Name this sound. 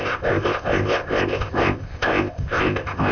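file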